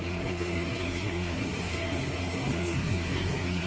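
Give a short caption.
Vehicle engines running, with metallic clinking of hose fittings as air lines are connected to a trailer's tire-inflation hubcap.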